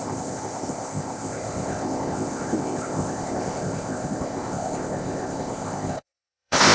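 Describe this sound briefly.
Floodwater rushing and churning over a concrete weir and sluice, a loud steady roar of white water from a river running very high after heavy rain.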